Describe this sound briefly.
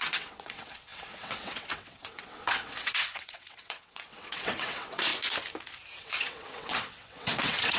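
Footsteps crunching and scuffing over a debris-strewn tiled floor: irregular small crackles and clicks of grit and plaster underfoot.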